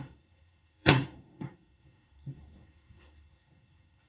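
Knocks and taps of a smartphone being handled and set down on a hard desk: a sharp knock at the start, a louder one about a second in, then a few lighter taps.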